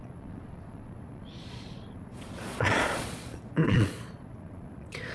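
A man's breathing close to the microphone: a soft breath in, then a longer audible sigh out about two and a half seconds in, a short voiced breath or hum with falling pitch right after it, and another quiet breath near the end.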